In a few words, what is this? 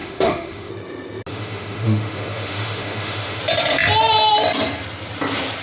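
frying pan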